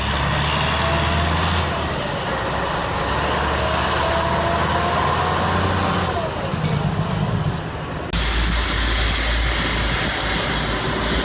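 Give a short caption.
Engines of emergency vehicles running at idle, with faint tones gliding up and down over them.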